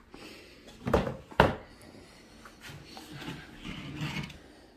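Two sharp knocks about half a second apart, followed by faint handling noise, as a canvas painting is taken off and handled on a tabletop easel.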